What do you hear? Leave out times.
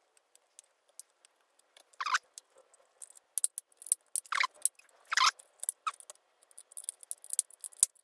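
Scattered small clicks and scraping as a thin metal pick works around the edge of a first-generation iPad's screen, prying the screen's latches loose from the case, with a few sharper snaps along the way.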